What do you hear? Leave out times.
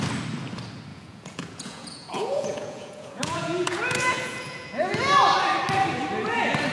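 A basketball bouncing on a court floor in sharp knocks during play.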